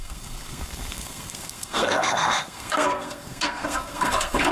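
Wood fire crackling under a metal smoker box, with knocks and scrapes from about two seconds in as hot-smoked sea trout is handled on the smoker's wire rack.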